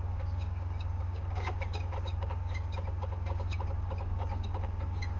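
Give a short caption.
Peregrine falcons calling at a nest box.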